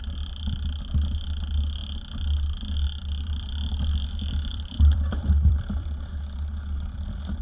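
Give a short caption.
Mountain bike rolling over a leaf-strewn dirt trail, picked up by a camera mounted on the bike: a steady low rumble of wind and trail vibration that rises and falls with the terrain, with a steady high-pitched buzz running over it.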